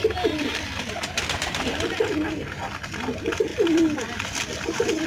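Racing homer pigeons cooing: about four low, curving coo phrases, with a few sharp clicks near the middle.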